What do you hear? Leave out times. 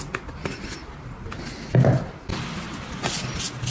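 Wood being handled and worked by hand.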